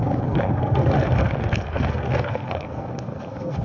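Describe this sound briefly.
Rumbling road and wind noise picked up by a handlebar-mounted camera on a bicycle riding over asphalt, scattered with many short sharp clicks and rattles.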